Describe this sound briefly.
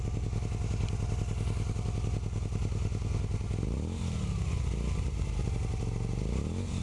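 Warm Hyosung GT125's 125 cc V-twin engine running through a Takkoni sport exhaust with its dB killer removed, revved while standing.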